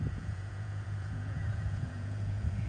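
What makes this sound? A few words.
engine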